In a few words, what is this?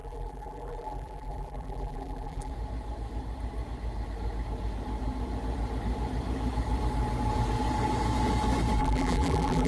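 freight train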